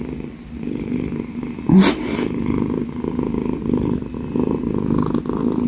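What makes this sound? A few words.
cat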